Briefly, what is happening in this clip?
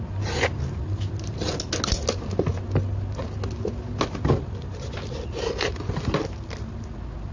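A parcel being cut open: a small cutter knife slitting packing tape and cardboard, with tape tearing and cardboard scraping. It comes as short irregular scrapes and clicks.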